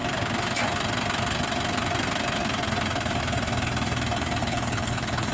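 Tractor diesel engine running steadily, with a single sharp click about half a second in.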